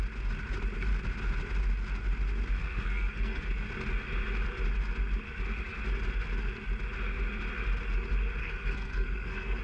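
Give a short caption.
Single-engine light aircraft's piston engine and propeller running steadily at low power while the plane taxis on grass.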